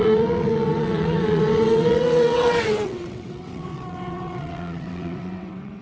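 TQ midget race car engine running at high revs. Its whine rises slightly, then drops in pitch and fades about three seconds in as the car passes close and moves away. The sound cuts off just before the end.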